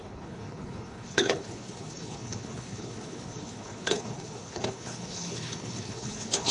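Paratha cooking on a hot tawa with oil or ghee, a steady sizzle. A metal utensil knocks and scrapes against the pan several times, with the loudest, a double knock, about one and a half seconds in.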